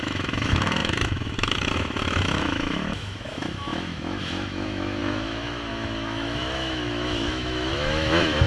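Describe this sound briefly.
Dirt bike engine heard from on board, its revs rising and falling constantly as the bike works through deep mud and ruts.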